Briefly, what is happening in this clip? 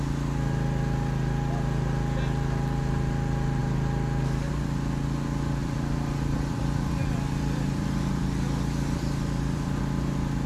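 An engine running steadily with a constant low hum, under the hiss of a pressure washer spraying a semi truck's wheels and tyres.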